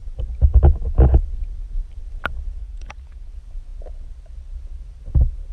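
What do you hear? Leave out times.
Knocks, thumps and sharp clicks on a GoPro Hero 4's underwater housing as the camera is bumped and jostled, over a low underwater rumble.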